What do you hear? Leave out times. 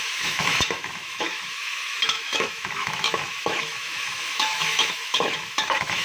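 Onions and tomatoes sizzling in hot oil in an aluminium pot, stirred with a slotted metal spoon that clicks and scrapes against the pot again and again.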